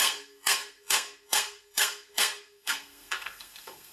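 Hammer striking a threaded bar used as a punch on a BB30 bearing removal tool, driving an old press-fit bottom bracket bearing out of a bike frame's shell. About seven sharp metallic blows, roughly two a second, each with a short ring, stopping about three seconds in.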